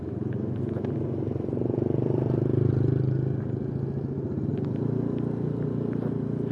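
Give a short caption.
Motorcycles running at low speed while one tows the other, a steady engine drone mixed with road and wind rumble.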